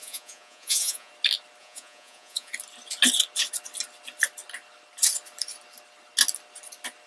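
Paper being handled and pressed down: irregular short rustles and soft scrapes of small scrapbook paper pieces, with a few light ticks.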